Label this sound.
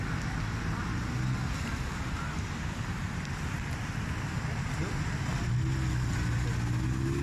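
motorcycle engine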